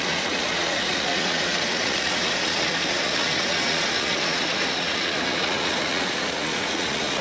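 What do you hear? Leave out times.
Puffed-snack plant machinery running: extruder, conveyors and tumbling drum give a loud, steady, even whirring noise with a faint low hum, without let-up.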